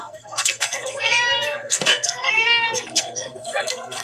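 A cat meowing twice, two drawn-out calls that rise and fall, about a second apart, with clicks of someone chewing around them.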